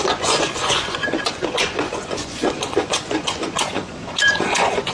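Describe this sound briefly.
Close-miked eating of cooked octopus tentacles: wet chewing, sucking and lip smacks, with many short, irregular clicks.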